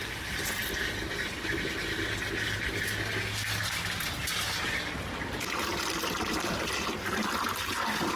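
Water running from a rubber hose into a metal bucket, filling it; the stream stops a little before the end.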